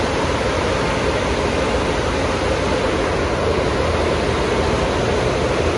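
Automatic car wash tunnel running: a steady rushing noise of water spray and machinery, with the spinning cloth top brush.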